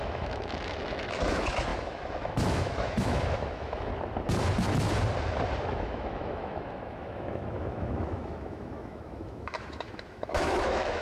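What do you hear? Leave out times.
Aerial firework shells bursting overhead in quick succession, a run of sharp bangs that each trail off in an echo.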